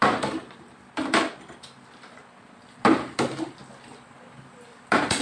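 Partly filled plastic bottle flipped and landing on a glass tabletop: four sharp knocks spread over the few seconds, some with a quick second knock as it bounces or tips over.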